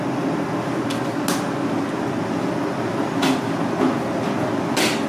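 Four sharp clacks from hands and utensils during sushi making, the loudest about a second in and near the end, over a steady background hum.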